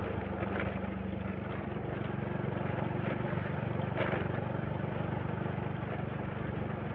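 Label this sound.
motorcycle engine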